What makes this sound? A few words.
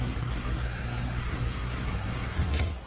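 motor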